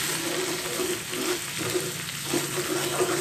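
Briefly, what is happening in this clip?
Sauce simmering and sizzling in a frying pan.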